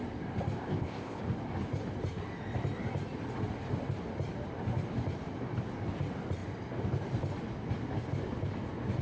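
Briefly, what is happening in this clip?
Container freight wagons rolling past at speed, their wheels clattering rhythmically over the rails.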